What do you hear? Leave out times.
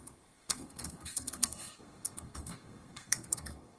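Typing on a computer keyboard.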